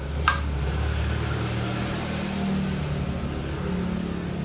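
An engine running with a low rumble whose pitch drifts up and down slightly. A single sharp click sounds about half a second in.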